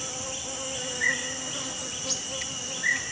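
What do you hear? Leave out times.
Forest insects in a steady chorus, several high buzzing tones held throughout, one of them finely pulsing.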